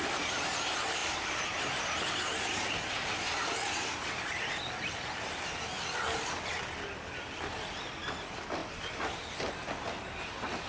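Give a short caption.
Radio-controlled 4x4 short course trucks racing on a dirt track: a steady mix of their electric motors and tyres on the dirt, with scattered sharp knocks from landings and hits.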